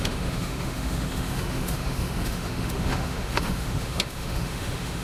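Jeep Cherokee XJ engine running steadily as it drives a gravel trail, heard from inside the cab over a steady low rumble, with a few sharp ticks scattered through.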